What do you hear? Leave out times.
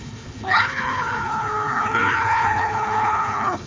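Orange tabby cat meowing in a string of five long, drawn-out calls.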